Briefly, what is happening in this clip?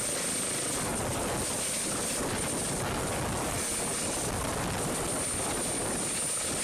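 Eurocopter EC135 helicopter lifting off and climbing away.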